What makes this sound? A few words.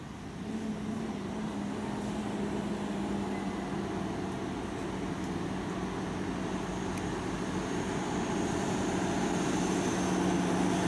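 truck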